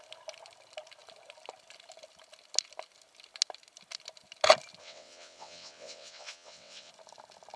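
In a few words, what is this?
water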